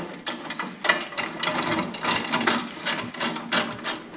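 Light metal clicking and rattling, several irregular clicks a second, from an aluminium intercooler and its mounting hardware being handled while a bolt is lined up by hand.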